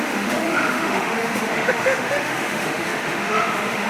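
A dog barking a few short times, the loudest bark about two seconds in, over a steady murmur of many voices.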